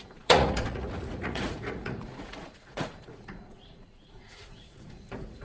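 A sheet-metal compound gate being handled: a loud bang with a short ring about half a second in, then smaller knocks and rattling, and another sharp knock a couple of seconds later.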